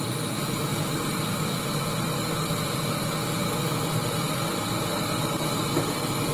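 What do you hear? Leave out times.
Small canister-gas backpacking stove burning with a steady hiss under a titanium pot, the water in it bubbling as it comes up to the boil.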